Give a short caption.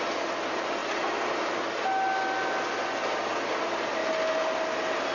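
Railway station ambience between announcements.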